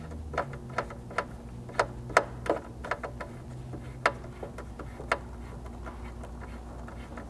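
Small metallic clicks from a 4 mm hex driver turning M6 button-head screws through a steel slider flange into clip nuts, coming irregularly about twice a second and stopping about five seconds in, over a steady low hum.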